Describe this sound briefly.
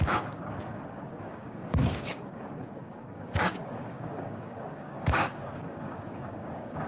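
Spade digging into earth.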